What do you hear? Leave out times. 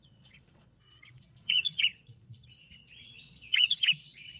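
Caged prenjak kepala merah (red-headed prenjak) singing.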